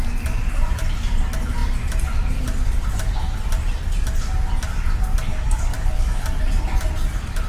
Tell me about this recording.
Trekvlietplein railway bridge after the rain, Den Haag